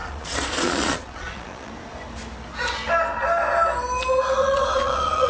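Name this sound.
rooster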